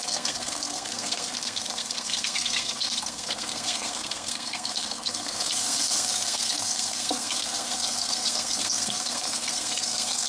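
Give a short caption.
Chapli kababs shallow-frying in hot oil in a cast-iron skillet.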